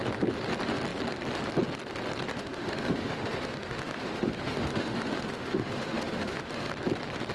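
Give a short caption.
Heavy rain pelting the car's windscreen and roof, heard from inside the car. It is a steady, dense hiss with frequent sharper hits from individual drops.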